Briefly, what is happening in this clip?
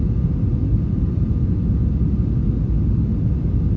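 Steady cabin noise of an Airbus A321 on approach: a constant low rumble of engines and airflow, with a faint steady hum above it.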